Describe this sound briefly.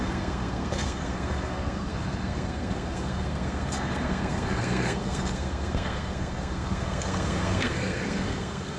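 Steady low hum of a vehicle engine running on the street.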